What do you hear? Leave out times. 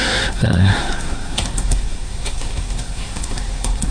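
Typing on a computer keyboard: quick, irregular key clicks.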